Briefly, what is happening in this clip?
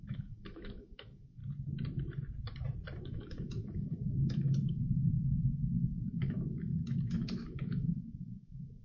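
Computer keyboard typing in irregular runs of keystrokes, over a steady low hum.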